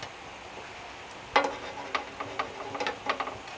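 Spatula clicking and scraping against a nonstick frying pan as slices of bread are lifted and turned in melted butter: a string of sharp clicks starting about a second in, the first the loudest, over a faint steady sizzle.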